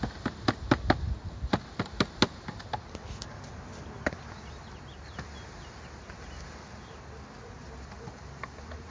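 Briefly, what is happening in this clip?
Wooden bee package knocked and jolted repeatedly against the hive to shake the bees out, in two runs of quick sharp knocks, the first with dull thumps, and a pause between. Honey bees buzz throughout.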